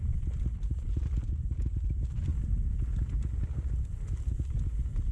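Mountain bike descending a rough trail at speed: a constant wind rumble on the camera's microphone under a fast, irregular clatter and rattle of the bike over rough ground.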